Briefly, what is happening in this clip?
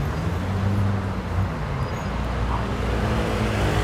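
City street traffic.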